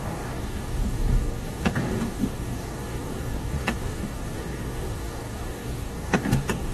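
A few faint, sharp computer mouse clicks, spread out over several seconds, against near-silent room tone.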